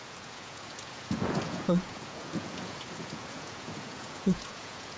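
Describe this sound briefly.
Steady rain falling on pavement and foliage, an even hiss.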